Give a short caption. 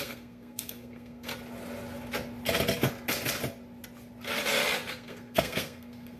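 Typewriter keys striking in irregular runs of rapid clacks with short pauses, as a document is typed out, over a steady low hum.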